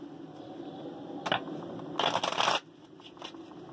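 A tarot deck being shuffled by hand: a short rustle of cards about one and a half seconds in, then a longer one just after two seconds, followed by a few soft card ticks.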